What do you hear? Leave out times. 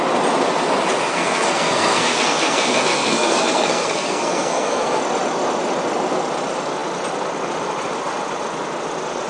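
Low-floor electric tram pulling away and running past close by on its track.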